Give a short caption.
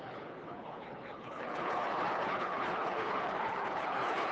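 Stadium crowd cheering in two swells.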